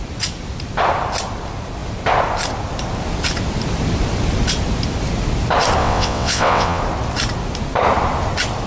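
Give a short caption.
A metal striker scraped again and again down a fire-starter rod to throw sparks onto a tinder bundle.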